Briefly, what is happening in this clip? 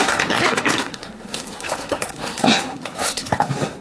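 Plastic grocery packaging crinkling and rustling in irregular bursts as packaged items are handled and moved about.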